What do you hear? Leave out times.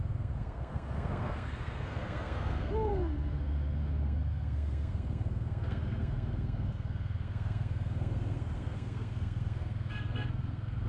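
Steady rumble of a motorbike riding along a busy highway, with other traffic passing.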